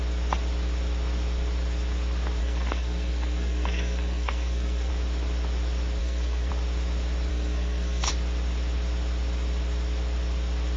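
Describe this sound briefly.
Steady electrical mains hum on the nest-box camera's audio, with a few faint clicks and scratches scattered through it.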